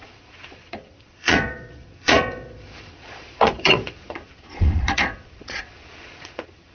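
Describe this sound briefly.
Small hammer tapping the steel internal spindle stop in a mini lathe spindle to free its expanding sleeve.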